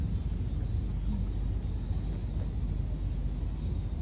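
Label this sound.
insect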